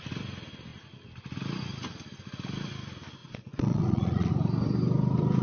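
Engine running close by with a rapid pulsing; about three and a half seconds in it suddenly becomes much louder and steadier.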